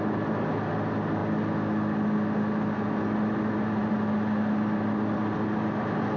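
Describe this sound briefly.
Bad Boy ZT Elite zero-turn mower's engine running steadily at a constant speed while mowing, a steady hum with a strong low tone.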